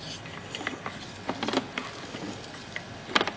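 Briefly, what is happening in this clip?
Sewer inspection camera's push cable being fed into a cast iron drain line: a steady hiss with scattered knocks and rattles.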